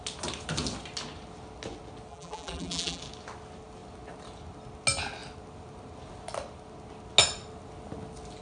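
Soft scuffs and light cardboard knocks as a cat slips into a cardboard box on a wooden floor, followed later by a few sharp clicks, the two loudest about five and seven seconds in.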